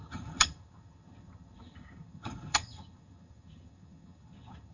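Rotary dial of a resistance decade box being turned by hand and clicking into its detents: two sharp clicks about two seconds apart, each led in by a brief soft rub of the knob.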